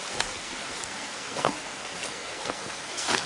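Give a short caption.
Shallow forest stream running steadily over stones, with a handful of crunching footsteps on wet leaf litter, twigs and gravel along the bank.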